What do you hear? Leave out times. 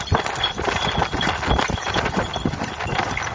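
Horse galloping on a soft, muddy dirt track, heard from the saddle: a quick, uneven drumming of hoofbeats.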